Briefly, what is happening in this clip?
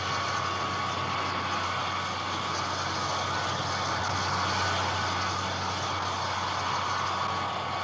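Vought F-8 Crusader jet engines (Pratt & Whitney J57 turbojets) running at high power on a carrier flight deck, loud and steady.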